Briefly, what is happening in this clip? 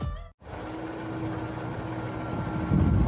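Peterbilt 579 semi truck's diesel engine running at idle, swelling louder a few times.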